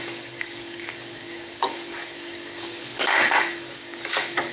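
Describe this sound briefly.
Plastic screw cap of a toothpaste tube being unscrewed and the tube handled.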